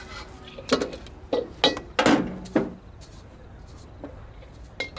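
Dishes and cooking utensils being handled at a street food cart as the vendor starts on an order of fried noodles: a quick run of knocks and clinks, then two more knocks near the end.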